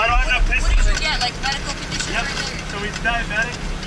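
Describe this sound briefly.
An engine running steadily with a low hum, under muffled voices.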